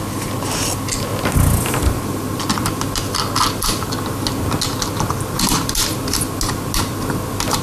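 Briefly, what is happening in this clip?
Irregular faint plastic clicks and taps as a spotlight attachment is handled and fitted onto the top mount of a DJI Mavic 2 Enterprise drone.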